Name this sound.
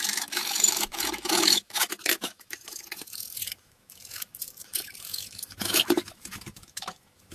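rotary tool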